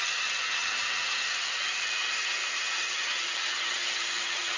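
Amika hot-air blower brush running steadily as it is rolled and drawn slowly down through a section of hair: a steady rush of air with a thin high whine.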